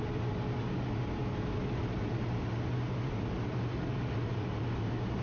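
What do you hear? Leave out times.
Air Tractor 802 turboprop engine and propeller running at a steady high power setting, heard from inside the cockpit as a loud, even drone.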